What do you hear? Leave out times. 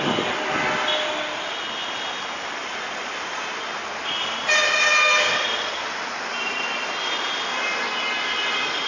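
Vehicle horns honking on and off at several different pitches over a steady hum of traffic.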